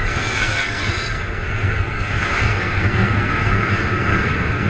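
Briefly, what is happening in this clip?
Sliding down a groomed ski slope: the steady scraping rush of edges over packed snow, mixed with wind on the microphone.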